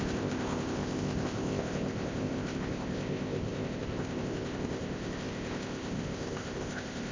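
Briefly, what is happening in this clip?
Freight train's covered hopper cars rolling past: a steady, loud rumble of steel wheels on the rails with a running clickety-clack as the wheels cross rail joints.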